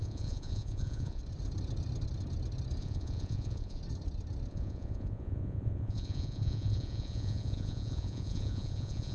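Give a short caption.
Road and engine noise inside a car at motorway speed: a steady low rumble with a hiss above it.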